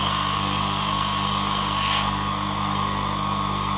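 Yihua 968DB+ hot air gun blowing steadily onto a solder-filled bullet connector: an even whir and hiss with a faint constant hum.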